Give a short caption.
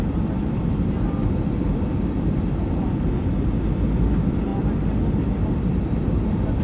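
Steady cabin noise inside a Boeing 757-200 on its landing approach: a low, even roar of the jet engines and the air rushing past the fuselage.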